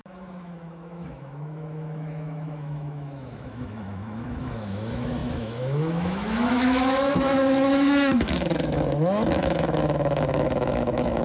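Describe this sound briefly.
Ford Fiesta WRC rally car's 1.6-litre turbocharged four-cylinder engine revving hard and dropping back through quick gear changes, several times over.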